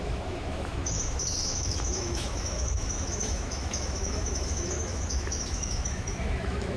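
City street ambience at night: a low steady rumble, with a thin high-pitched trill that starts about half a second in and fades out a few seconds later, and a sharp knock about two and a half seconds in.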